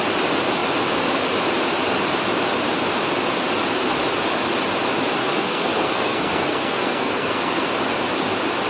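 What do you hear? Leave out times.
Rain falling steadily on a roof, heard from inside the building: an even, unbroken hiss with no single drops or gusts standing out.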